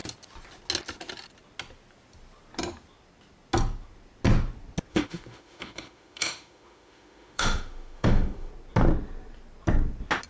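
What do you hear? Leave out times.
LEGO bricks being handled and assembled with metal tweezers: irregular plastic clicks, taps and knocks as pieces are picked up, set down on the tabletop and pressed together, with a few louder thuds.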